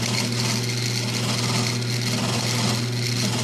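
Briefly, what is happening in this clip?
Milling machine running with its cutter taking a cut along the side of a metal T-nut blank, a steady hum with a regular cutting rhythm.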